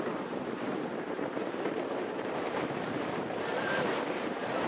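Water rushing steadily past a sailing yacht's hull as it sails under way, with wind buffeting the microphone.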